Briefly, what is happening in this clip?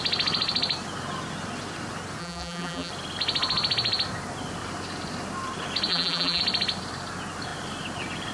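Outdoor animal calls.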